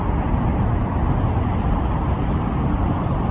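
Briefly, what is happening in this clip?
Steady outdoor background noise, a low rumble with hiss above it and no distinct events.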